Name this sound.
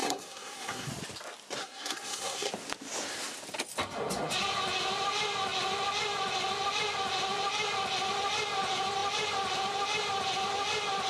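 car starter motor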